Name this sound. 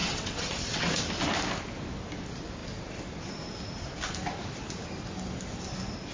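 laptop cover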